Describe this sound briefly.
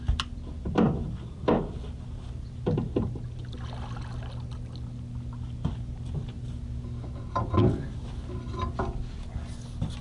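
Several sharp, irregular knocks and thumps on a welded aluminum fishing boat as an angler moves about playing a sturgeon beside the hull, over a low steady hum.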